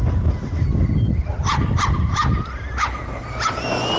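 A dog barking in the background, a run of about six short barks starting about one and a half seconds in, over a steady low rumble.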